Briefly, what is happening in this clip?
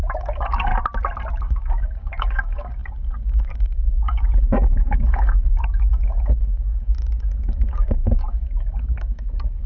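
Pantropical spotted dolphins heard underwater: rapid clicks and repeated buzzing, squeaky calls over a steady low rumble of moving water.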